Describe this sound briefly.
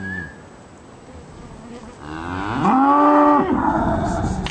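Angus cattle mooing.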